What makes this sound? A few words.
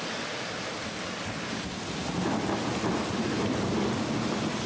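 wind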